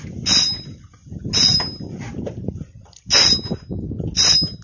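Spinning reel on a heavily bent rod under the load of a big fish, giving four short, bright metallic zings about a second apart, over a low rumble of wind and water.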